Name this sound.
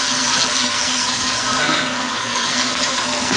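hose spray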